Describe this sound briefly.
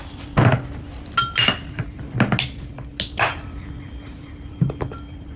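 Tableware being set down on a table: about half a dozen knocks and glassy clinks as a tall glass and metal tongs are placed.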